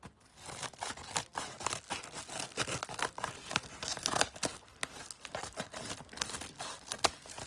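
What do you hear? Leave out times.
Yellow padded bubble mailer being opened: paper crinkling, rustling and tearing.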